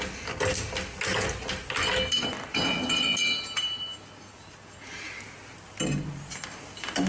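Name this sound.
metal parts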